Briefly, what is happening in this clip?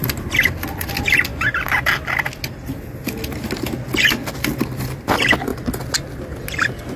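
Budgerigar chicks in a wooden nest box giving short, raspy chirps at irregular intervals.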